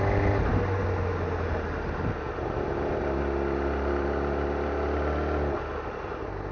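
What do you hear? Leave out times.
Yamaha YZF-R6's 600 cc inline-four engine running at low town speed.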